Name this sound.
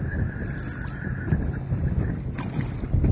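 wind noise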